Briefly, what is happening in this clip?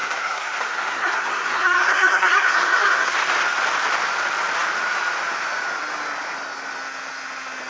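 Onboard sound of a 600 cc supersport racing motorcycle engine at race pace over steady wind rush.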